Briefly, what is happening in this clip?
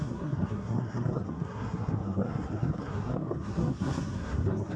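A TVS King Deluxe three-wheeler's engine is running steadily under way, heard from inside its cab. Road and wind noise are mixed in.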